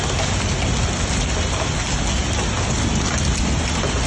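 Steady rain falling, with scattered drops ticking close by and a low rumble underneath.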